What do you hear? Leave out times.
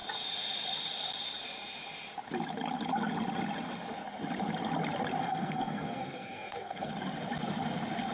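A scuba diver breathing through an open-circuit regulator, heard underwater.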